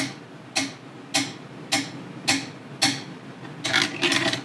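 Evenly spaced sharp ticks, a little under two a second, with a quick run of rapid ticks near the end.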